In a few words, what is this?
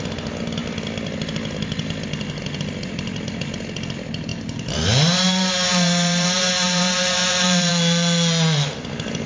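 chainsaw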